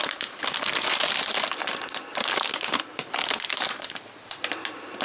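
Clear plastic polybag crinkling as it is handled and turned over, with the plastic model-kit runners sealed inside. It comes in irregular bursts, with a short lull near the end.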